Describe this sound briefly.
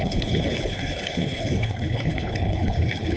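Scuba diver's breathing underwater.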